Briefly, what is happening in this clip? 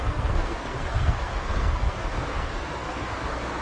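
Fast, shallow river water rushing steadily over riffles, with wind buffeting the microphone in irregular low gusts.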